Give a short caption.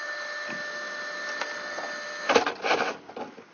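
Hot-air blower running steadily with a faint whine.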